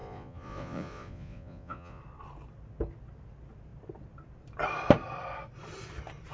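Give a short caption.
A person panting and gasping in heavy breaths through the mouth, the burn of hot dried jalapeño powder.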